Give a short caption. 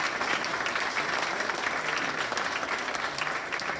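Audience applauding, a dense patter of hand claps that gradually dies down.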